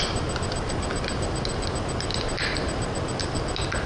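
Teeth biting and grinding at a thick hard-candy lollipop, giving a few sharp clicks and cracks, the loudest about a tenth of a second in and about two and a half seconds in, over a steady hiss. The candy is too thick to bite through, and only a small corner chips off.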